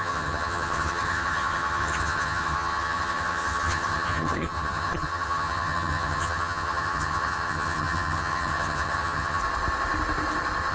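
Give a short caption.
Model Class 59 diesel locomotive's onboard sound system playing a diesel engine running sound through its small speaker as the model runs along the track.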